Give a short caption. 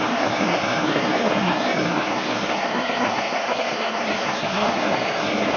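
Stream water rushing in small cascades over rock slabs, a steady hiss.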